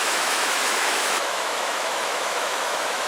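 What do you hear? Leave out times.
Shallow river rushing over a bed of rocks and boulders, a steady even rush.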